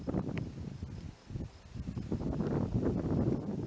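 Wind buffeting an outdoor camera microphone: an irregular low rumble with rustling, easing briefly about one and a half seconds in.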